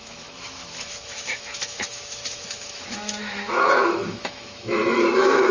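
An animal's drawn-out calls: a short call about three and a half seconds in, then a longer, louder one held for about a second near the end.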